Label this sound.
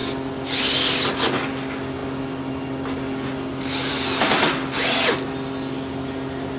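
drill driver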